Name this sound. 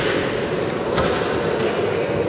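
membrane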